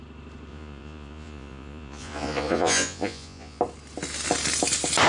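Homemade CO2 airsoft grenade, a bicycle inner tube over a punctured 8-gram CO2 cartridge, going off: a run of sharp clicks as the tube swells, a loud gas hiss for about a second, then the tube bursts with a bang near the end.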